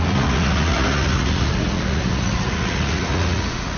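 A steady low rumble, like a motor vehicle's engine running, with a light hiss over it.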